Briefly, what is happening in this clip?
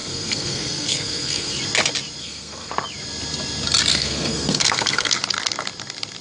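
Scattered light clicks and knocks of small parts and a die-cast model car shell being handled on cardboard.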